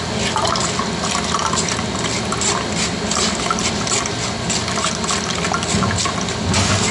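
Pomegranate juice trickling and dripping through a steel mesh strainer into a glass, as a run of small irregular drips.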